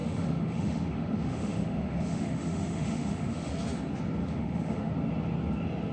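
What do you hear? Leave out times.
Zurich S-Bahn electric commuter train running along the track, heard from inside the passenger car: a steady low rumble of wheels and running gear.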